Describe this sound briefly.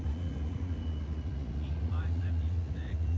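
Diesel-electric freight locomotives approaching and passing, a heavy steady low engine drone that grows louder as the lead units draw near.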